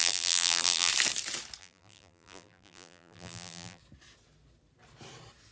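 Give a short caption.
Clear plastic shrink wrap being peeled off a phone box and crumpled by hand. Scattered crackles come first.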